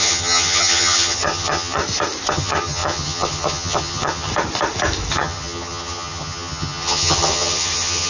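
Chef's knife dicing an apple on a wooden butcher-block board: a quick run of sharp knocks, about three to four a second, from about one and a half seconds in until about five and a half seconds in. Under it, onions sizzle in butter in a stainless pan.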